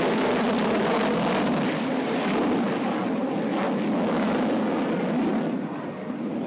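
AH-64 Apache attack helicopter flying a display pass overhead: loud, steady engine and rotor noise that eases off somewhat about five seconds in.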